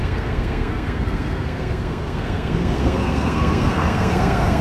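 Outdoor street ambience: a steady low rumble of road traffic, swelling slightly in the second half.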